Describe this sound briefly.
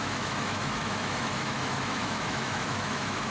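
Gas-fired water heater with its burner firing: a steady, even rushing noise of flame and fan that does not change.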